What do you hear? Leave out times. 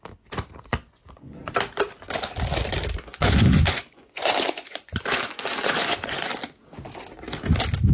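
Paper and cardboard being handled: an instruction booklet's pages rustling and crinkling, and light cardboard model-kit boxes sliding and tapping in the hands.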